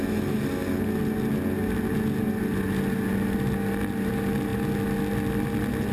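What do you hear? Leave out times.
Mercury outboard on a speedboat running at high speed, with the rush of spray and wind over the hull.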